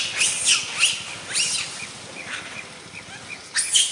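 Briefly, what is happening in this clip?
Small birds chirping in the trees.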